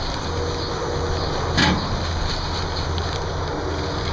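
A low steady hum sets in about half a second in, with a sharp click a little under two seconds in.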